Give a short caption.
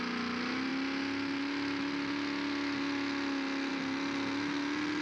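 Modified four-wheel-drive pulling truck's engine running hard under load while it drags a weighted sled down the track.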